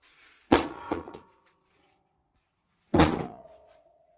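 Rusty steel chain set down on a plywood board, a loud clank followed by a few quick link clinks. About three seconds in comes a second heavy metal clunk on the board, the axe head going down, leaving a ringing tone that fades away.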